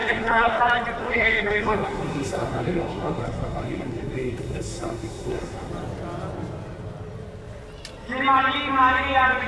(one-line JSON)
{"title": "Misraħ ir-Repubblika, Żejtun, Malta - prayer and procession in the streets", "date": "2017-04-07 18:20:00", "description": "The devotion towards the Passion of Jesus Christ has strong roots in Malta. When the Knights of St. John came to the Maltese Islands in 1530, they brought with them relics of the Passion, which helped to foster this devotion among the people.\nStreet procession, prayer amplified from inside the church, footsteps\n(SD702, DPA4060)", "latitude": "35.86", "longitude": "14.53", "altitude": "56", "timezone": "Europe/Malta"}